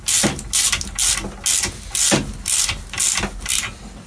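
Ratchet wrench clicking in quick, uneven back-and-forth strokes as a nut is tightened down on the strut and coil spring assembly.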